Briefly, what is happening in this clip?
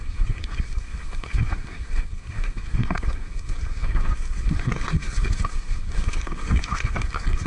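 Mountain bike rattling and clattering down a rocky trail, recorded by a camera mounted on the rider: irregular knocks as the wheels and suspension hit rocks, over a constant low rumble.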